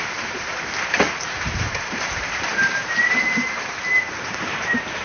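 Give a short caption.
Steady rain falling, with birds calling over it.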